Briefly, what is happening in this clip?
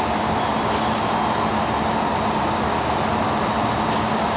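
Steady, loud running noise of glass-processing factory machinery, with a constant low hum and a few faint ticks.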